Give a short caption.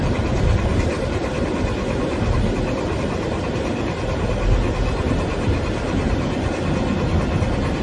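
A long-haired tabby cat purring steadily, with a short meow-like call just after the purring starts.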